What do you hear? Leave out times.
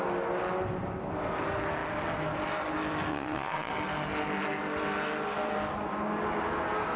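Race car engines running hard on a road course, several engine notes rising and falling in pitch as the cars work through the gears.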